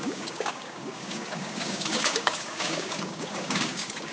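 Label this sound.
water splashing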